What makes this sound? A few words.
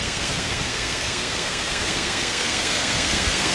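rain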